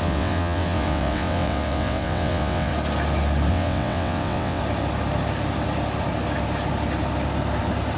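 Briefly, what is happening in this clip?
Wheat thresher running steadily, a loud continuous mechanical drone with a low hum underneath.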